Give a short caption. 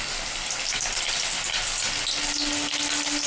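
Chicken wings coated in a dry flour and cornflour batter deep-frying in hot oil in a wok.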